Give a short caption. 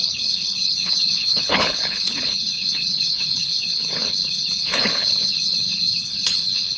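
Night insects, crickets among them, trilling in a steady high buzz.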